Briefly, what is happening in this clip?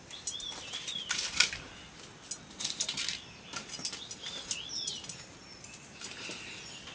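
Small birds chirping repeatedly in short rising and falling calls.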